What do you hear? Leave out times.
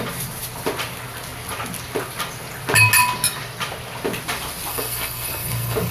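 A spatula scraping and knocking against a honeycomb stainless steel wok while flaked fried milkfish is stir-fried.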